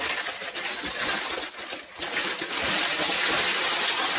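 Packaging rustling and crinkling by hand, with many small hard clinks of baked-clay pieces, some of them broken, knocking together as the parcel is unpacked.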